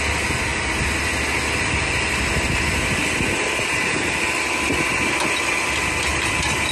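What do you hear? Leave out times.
Flatbed tow truck's engine running steadily.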